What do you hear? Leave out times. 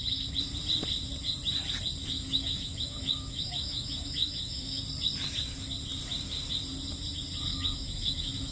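A chorus of insects and frogs calling together. A rapid high insect trill runs on and on over a constant thin high whine, with a lower pulsing call beneath.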